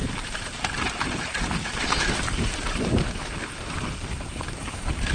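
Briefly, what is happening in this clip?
Mountain bike riding fast down a dirt singletrack: tyres rolling and crunching over dirt, stones and roots, with constant rattles and knocks from the bike over bumps and wind rumbling on the microphone.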